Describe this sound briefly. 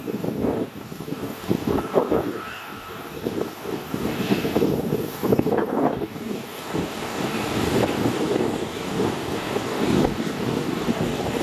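Airliner engines running in a broad, steady roar, with gusts of wind buffeting the microphone.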